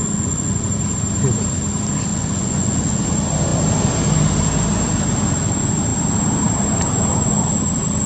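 Crickets trilling in one steady, high, unbroken note, over a low steady hum.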